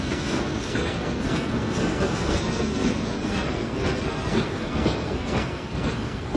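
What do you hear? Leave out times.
Freight train's tank cars and boxcars rolling past at speed: a steady rumble of steel wheels on rail, with regular clicking as the wheels cross rail joints.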